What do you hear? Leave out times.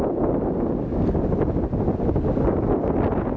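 Wind blowing across the microphone over small waves breaking and washing onto a pebble shore.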